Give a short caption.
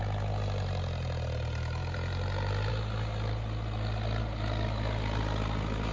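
Mahindra tractor's diesel engine running steadily under load as it pulls a rotavator through a flooded paddy field.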